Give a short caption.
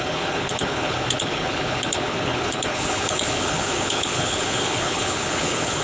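Clicking at a computer while paging through a PDF document.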